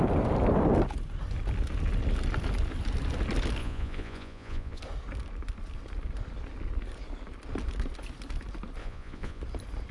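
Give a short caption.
Mountain bike ridden fast down a dry dirt singletrack, heard from a chest-mounted action camera: wind buffeting the microphone, tyres rolling over dirt, and the bike clattering and knocking over bumps.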